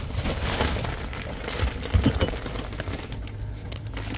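Plastic wrapping crinkling and rustling, with scattered small clicks and a couple of soft knocks about two seconds in as a cabinet door is handled, over a low steady hum.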